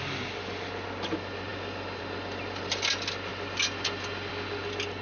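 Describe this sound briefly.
A metal chain clinking against the steel of a feed wagon's hitch in several sharp clinks as the hitch is chained up, over the steady drone of an idling International Harvester 856 tractor.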